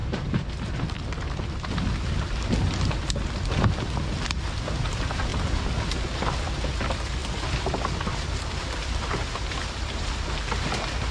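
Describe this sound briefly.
Bulldozer running under load while pulling a tree out by rope, heard as a dense, continuous crackling and rattling noise with many knocks throughout.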